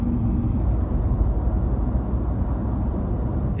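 Steady low rumble of a car's engine and road noise, heard from inside the cabin in slow highway traffic.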